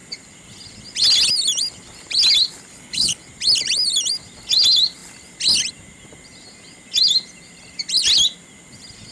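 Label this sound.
whistling duck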